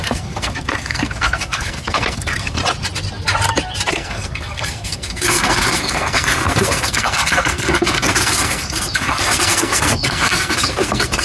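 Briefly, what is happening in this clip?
Brush scrubbing the wet plastic cabinet parts of an old CRT television in a basin of water.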